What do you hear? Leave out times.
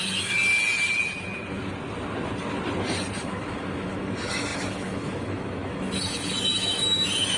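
Slow-moving freight train's cars rolling past over the rails with a steady rumble.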